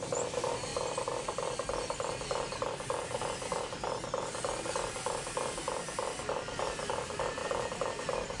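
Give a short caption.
Small electric gear motors of radio-controlled scale construction machines running under load: a steady whine with a fast, even clicking of the gearing.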